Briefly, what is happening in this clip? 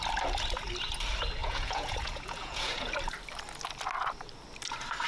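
Water splashing and sloshing in a vessel in irregular bursts, starting suddenly and coming in clusters with short lulls between.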